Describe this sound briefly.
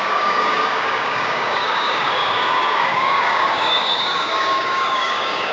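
Loud, constant din of a busy multi-court gym during volleyball play: many overlapping voices and shouts, with the thuds of volleyballs being hit.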